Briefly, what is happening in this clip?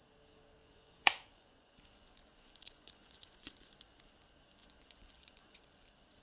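Ceramic kitchen knife cutting through soft ripe mango and dragon fruit on a cutting board: quiet squishing, with a few sharp knocks of the blade meeting the board.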